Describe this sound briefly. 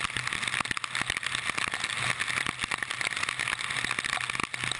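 Steady rush of wind, rain and wet-road noise at a hood-mounted GoPro as the car drives through heavy storm rain, with a fine crackle of drops striking the camera and a faint low hum underneath.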